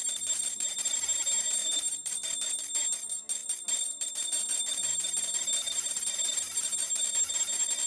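Brass pooja bell rung rapidly and without a break for the aarti offering to the Pongal pots, ringing loudly, then stopping suddenly near the end.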